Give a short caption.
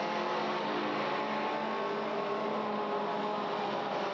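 Dirt-track race cars running laps around the oval, several engine notes overlapping in a steady mix whose pitch rises and falls slightly as the cars go around.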